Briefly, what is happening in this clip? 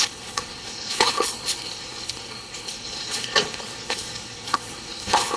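Tennis racket striking balls fed by a ball machine in forehand practice.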